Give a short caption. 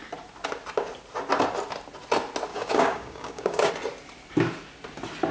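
Packaging being pulled and pried open by hand: irregular crackles, clicks and rustles as the inner wrapping and seals around a gaming mouse are worked loose.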